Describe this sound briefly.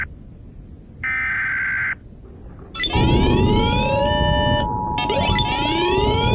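Simulated NOAA Weather Radio alert.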